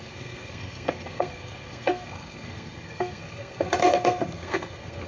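Milkfish grilling under banana leaf in a pan: irregular pops and crackles from its juices, with a quick cluster of pops about four seconds in.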